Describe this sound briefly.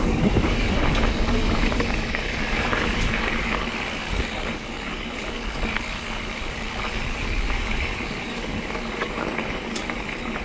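Mountain bike rolling down a dirt singletrack: tyres running over packed dirt and leaf litter, with occasional clicks, and wind rumbling on the camera microphone.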